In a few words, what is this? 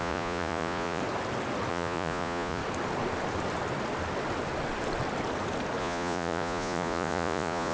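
creek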